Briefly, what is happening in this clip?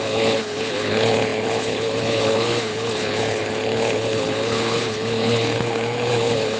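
Backpack brush cutter's small engine running steadily at high speed, its pitch wavering slightly as the spinning blade cuts through dense, tough grass.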